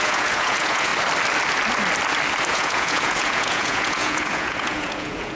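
Audience applauding, dense clapping that thins out and dies down over the last couple of seconds.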